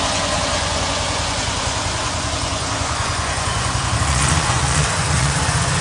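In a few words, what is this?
utility vehicle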